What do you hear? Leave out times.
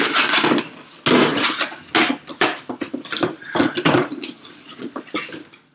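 Packaging being handled: irregular rustling and scraping of a cardboard box and its inner packing.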